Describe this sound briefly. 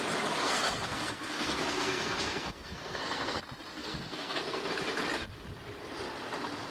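Container freight train hauled by NSWR 86 class electric locomotives passing close: wheels clattering over the rail joints and the steady running noise of the wagons.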